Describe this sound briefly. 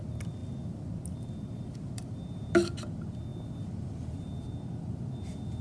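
Milk being poured from a plastic bottle into a shallow plastic dish, faint liquid sounds over a steady low room hum.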